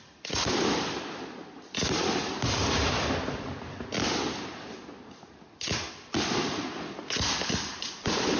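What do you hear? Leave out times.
Daytime fireworks display: aerial shells bursting overhead in rapid, irregular succession, each sharp bang trailing off in a rolling echo. The bangs come in clusters with a few short lulls between them, and the shells leave puffs of coloured smoke.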